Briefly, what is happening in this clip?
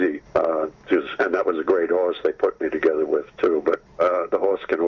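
Only speech: a man talking without pause over a telephone line, his voice thin and cut off in the high end.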